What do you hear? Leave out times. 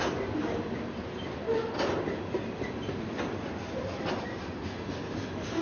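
Freight cars of a manifest train rolling past on jointed track: steady wheel-and-rail rumble with irregular clacks as the wheels cross the rail joints.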